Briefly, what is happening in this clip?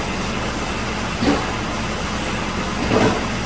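A 2009 Chevrolet Malibu Hybrid's 2.4-litre four-cylinder engine idling steadily, at about 545 rpm.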